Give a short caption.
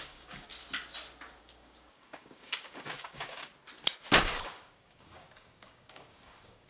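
A run of sharp shots and knocks in a toy-blaster shoot-out.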